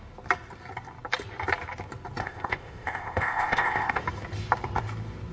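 Plastic parts of a shower-cabin roof panel and its fan unit being handled: scattered sharp clicks and knocks, with stretches of scraping and rustling between them.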